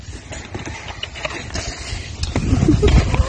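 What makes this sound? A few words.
chicken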